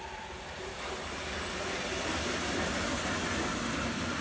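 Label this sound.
train whistle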